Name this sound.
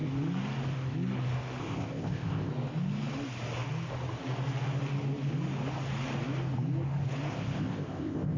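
waves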